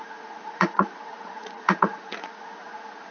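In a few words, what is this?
computer click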